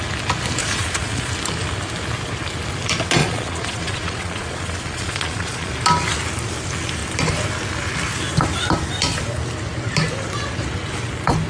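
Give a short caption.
Vegetables sizzling steadily in a wok as they are stir-fried with a wooden spatula.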